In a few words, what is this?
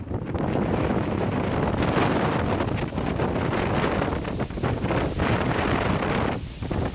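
wind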